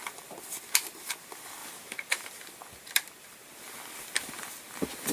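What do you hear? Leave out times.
Scattered clicks, knocks and rustles of a rifle and clothing being handled as the shooter settles prone behind a suppressed Ruger 10/22 Takedown.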